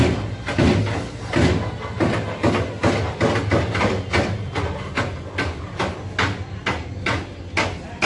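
A series of sharp knocks with a short ringing tail, about one or two a second at first and coming faster, two to three a second, later on, over a faint low hum.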